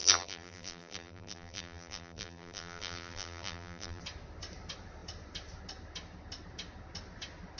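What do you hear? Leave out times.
Isuzu PDG-LV234N2 city bus heard from inside.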